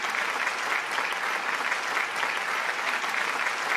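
A large theatre audience applauding steadily, many hands clapping at once.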